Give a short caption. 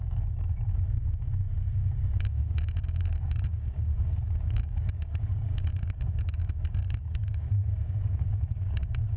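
Polaris Sportsman 570 ATV's single-cylinder engine running steadily on the move, a deep continuous rumble, with frequent sharp clicks and rattles as the quad rolls over the rocky dirt trail.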